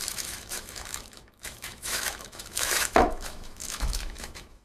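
Trading cards being slid and flipped through the hands, a run of dry papery rustles and crinkles, with a soft thump about three seconds in.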